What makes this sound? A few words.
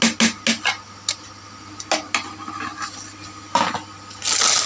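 plastic bag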